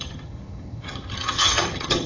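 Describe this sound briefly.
Metal bandsaw table being handled and set onto its trunnion mounts: a string of light clanks and knocks.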